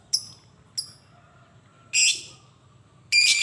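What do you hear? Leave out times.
Lovebird 'ngekek' calling.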